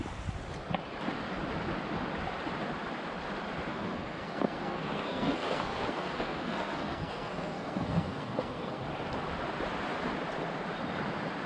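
Steady rushing wind on the microphone, with a couple of light knocks about four and a half and seven and a half seconds in.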